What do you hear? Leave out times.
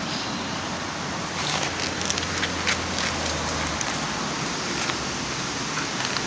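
Steady low outdoor rumble.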